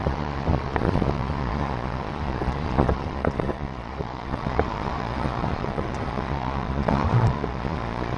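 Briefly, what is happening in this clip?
Wind buffeting the microphone over a steady road rumble from a moving vehicle, with scattered short knocks and rattles throughout.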